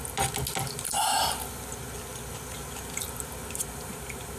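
Close-up mouth sounds of a person eating spoonfuls of rice porridge with abalone: a few quick wet clicks in the first second, a short louder slurp about a second in, then soft chewing.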